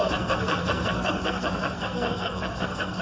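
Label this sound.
dog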